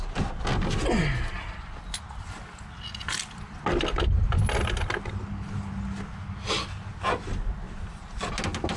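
Scattered light metallic clinks and knocks of an engine part and hand tools being handled and set down, with a heavier knock and low thump about four seconds in.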